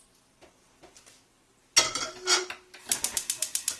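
A saucepan of water is set down on a gas hob's metal grate with a clank about two seconds in, with a second knock just after. Then the gas stove's igniter clicks rapidly, about eight clicks a second, as the burner knob is turned to light it.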